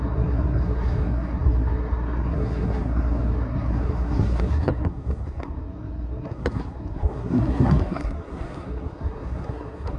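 Electric commuter train running, heard from inside the carriage: a steady low rumble of wheels on rail that drops off about five seconds in, followed by a few sharp clicks and rattles.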